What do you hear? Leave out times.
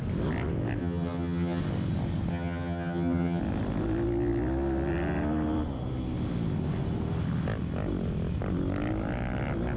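Pit bike's small single-cylinder four-stroke engine at race pace.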